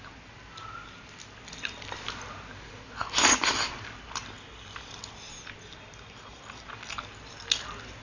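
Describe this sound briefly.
Close-up sounds of eating rice and curry by hand.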